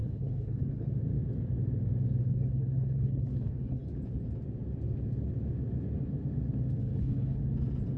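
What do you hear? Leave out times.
City bus engine and drivetrain running steadily under way, a continuous low rumble heard from inside the passenger cabin.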